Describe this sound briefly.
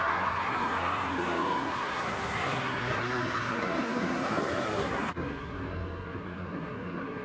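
Cars driving past one after another on a race track, each engine note rising and falling as it accelerates through and away.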